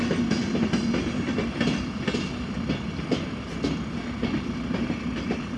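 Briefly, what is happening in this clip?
A PKP Intercity passenger train runs through the level crossing.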